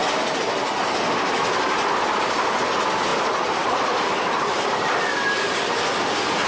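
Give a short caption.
Big Thunder Mountain Railroad mine-train roller coaster running along its track, heard from aboard: a loud, steady rumble and clatter of the wheels, with a few faint wheel squeals.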